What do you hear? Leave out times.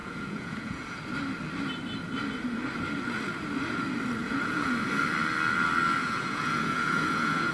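Many motorbike engines running in a slow-moving crowd of motorbikes, their revs rising and falling as riders blip the throttles, with a steady high whine over them.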